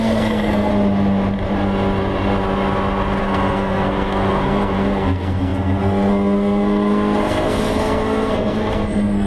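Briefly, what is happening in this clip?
Stock BMW E30 318is four-cylinder engine heard inside the cabin, pulling hard at speed. Its pitch climbs and drops several times with gear changes and corners.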